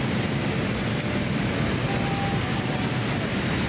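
Loud, steady rush of water pouring through the dam, swollen with monsoon rain.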